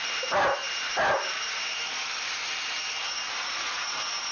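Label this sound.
dog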